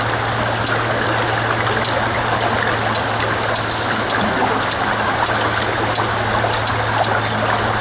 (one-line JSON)
{"title": "Mont-Saint-Guibert, Belgique - The river Orne", "date": "2016-04-10 14:50:00", "description": "Recording of the river Orne, in a pastoral scenery.\nRecorded with Audioatalia binaural microphones.", "latitude": "50.63", "longitude": "4.63", "altitude": "94", "timezone": "Europe/Brussels"}